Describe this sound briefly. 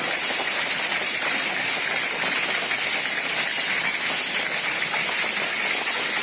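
Hailstorm: hailstones and rain coming down steadily onto pavement, a dense, even hiss with no letup.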